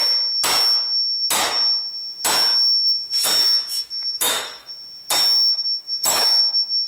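Hammer striking a steel punch to drive an upper door hinge pin out of its hinge, nine sharp metal-on-metal strikes at a steady rate of about one a second. A steady high-pitched tone runs under the strikes.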